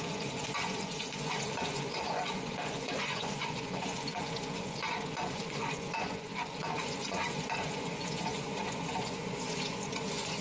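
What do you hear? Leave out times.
Minced garlic sizzling in hot oil in a pan, stirred with a perforated metal spatula that scrapes and taps against the pan over and over.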